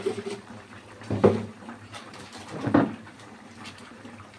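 Shrimp and squid in Padang sauce simmering in a wok, a low bubbling over a steady hum, with two brief knocks about a second and a half and three seconds in.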